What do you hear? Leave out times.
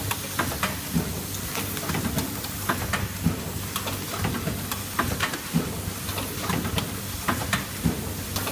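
Automatic coffee-bag valve welding machine running. It gives a steady low hum under a constant high hiss, with many irregular sharp clicks and taps from its moving parts.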